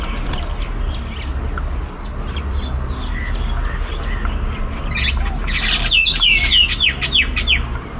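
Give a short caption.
Wild birds chirping.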